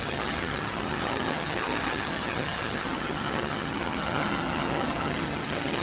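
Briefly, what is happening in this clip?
Freight train of container and tank-container wagons passing close by at speed.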